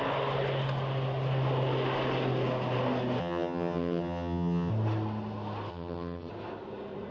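Twin Pratt & Whitney PT6A turboprops and propellers of a Hawker Beechcraft King Air 350CER at take-off power, a steady propeller drone climbing away. Its pitch drops as the aircraft passes, and it grows fainter over the last couple of seconds.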